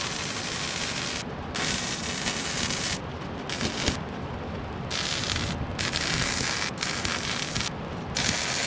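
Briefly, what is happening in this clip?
Electric arc welding on a steel truck frame.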